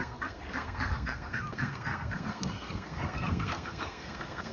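A flock of farmyard poultry calling, many short overlapping calls, over a low rumble of wind on the microphone.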